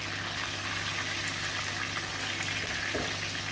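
Whole tilapia shallow-frying in hot oil in a pan, a steady sizzle on a medium flame as the fish finish cooking. A steady low hum runs underneath.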